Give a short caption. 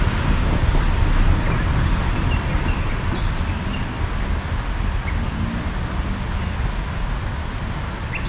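Wind buffeting the microphone as a steady low rumble under a rushing hiss, with a few faint, brief bird chirps now and then.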